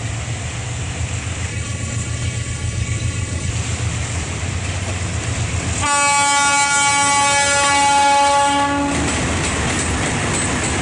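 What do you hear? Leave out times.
ALCO RSD-16 diesel locomotive approaching with a freight train: its engine rumbles steadily and grows louder as it nears.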